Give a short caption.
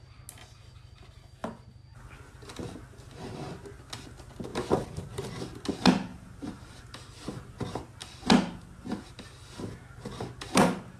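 Wooden drawer sliding in and out of a wooden box, wood rubbing on wood.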